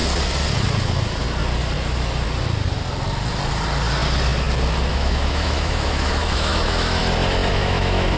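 Motor scooter being ridden, its engine running under a steady low rumble of wind on the helmet-camera microphone. Near the end a stacked engine note climbs in pitch as it gets louder.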